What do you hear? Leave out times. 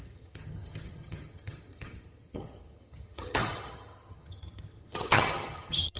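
A squash rally on a glass-walled court: the ball is struck hard by racquets and smacks off the walls, with short high shoe squeaks on the court floor between shots.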